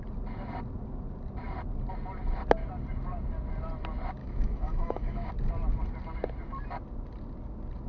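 Road and engine noise heard from inside a car driving along a city street, a steady low rumble with a few sharp clicks scattered through.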